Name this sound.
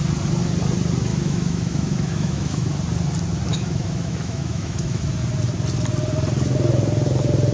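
engine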